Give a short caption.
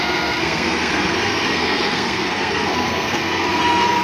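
Bulldozer at work: the steel crawler tracks squeal in high, wavering tones over a steady machine rumble.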